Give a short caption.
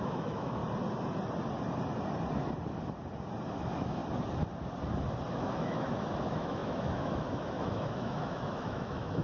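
Atlantic surf breaking and washing up the beach in a steady rush.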